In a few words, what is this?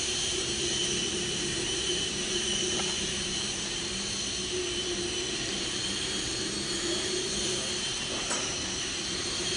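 floor grinder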